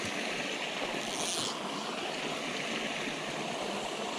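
Small creek waterfall spilling into a pool: a steady rush of running water, with a brief higher hiss about a second in.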